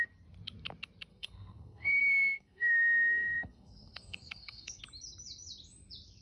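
A two-note whistle, a held higher note then a held lower one, given twice in the first half, with sharp short bird calls between the pairs. From about halfway, small birds chirp and twitter in high, quick notes.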